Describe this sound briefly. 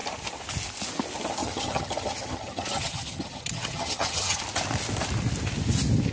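Irregular knocks, clatter and rustling from a bamboo pole being carried and handled among coconut palm fronds, with a person's voice at times.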